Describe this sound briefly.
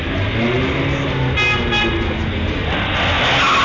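Vintage Alfa Romeo Spider sports cars, with twin-cam four-cylinder engines, driving past one after another, their engine notes rising and falling.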